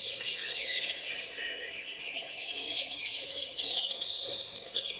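Many small birds chirping and twittering at once, a busy, steady chorus of short high chirps that grows a little denser near the end.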